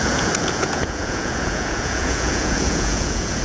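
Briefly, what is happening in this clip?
Waves breaking and washing up the beach, with wind on the microphone.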